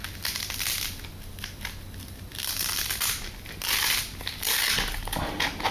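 Plastic packaging crinkling and rustling in several short bursts as small accessories are handled, with light clicks between them.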